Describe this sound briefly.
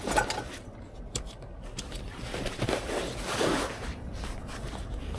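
Rustling and scattered light clicks and knocks of things being handled.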